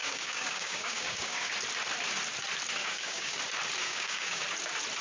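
Steady rain falling on a wet paved road, a dense even hiss of many drops.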